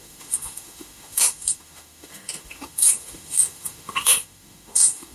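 Close-miked eating sounds: several short, sharp, wet clicks and smacks of chewing, spaced about a second apart.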